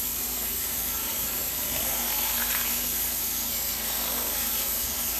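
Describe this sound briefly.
Engine-driven pressure washer running with a rotary surface cleaner spraying on paving slabs: a loud, steady hiss over engine noise.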